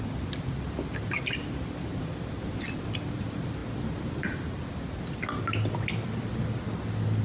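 Milk being poured into a glass, heard very faintly as soft splashes and drips with a few small ticks, the loudest cluster shortly before six seconds in as the stream thins.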